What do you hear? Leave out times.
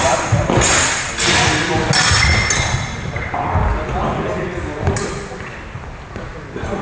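Irregular sharp clacks and clinks of steel training swords striking each other, mixed with thuds of feet on a sports-hall floor, all echoing in a large hall.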